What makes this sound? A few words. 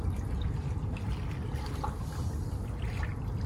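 waves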